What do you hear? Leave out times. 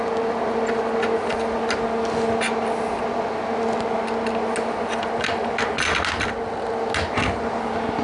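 Small screwdriver and tiny screws handled against a metal rail and plastic parts: scattered light clicks and taps.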